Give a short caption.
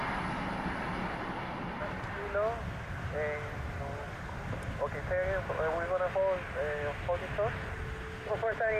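Twin-engine jet airliner taking off.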